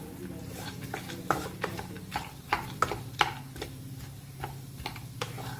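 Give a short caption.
Wooden spatula stirring diced potatoes and crushed roasted peanuts in a kadai.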